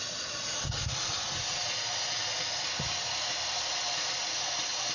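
Compressed air hissing steadily out of a leak in the Ford 6.0 L Power Stroke's high-pressure oil system, pressurized through the IPR valve port for an air test. The mechanic traces the hiss to a leaking rear high-pressure oil standpipe. A couple of soft knocks are also heard.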